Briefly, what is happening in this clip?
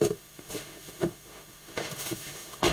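Thick cardboard token sheets being handled and laid down: about five light knocks and rustles.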